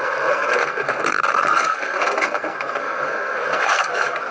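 Car dashcam audio from inside a moving car: steady road and engine noise with frequent short clicks and rattles.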